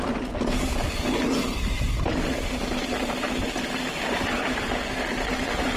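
Mountain bike riding over a dirt trail: steady tyre rumble and wind noise on the bike-mounted or body-mounted microphone, with small rattles from the bike and one sharp knock about two seconds in.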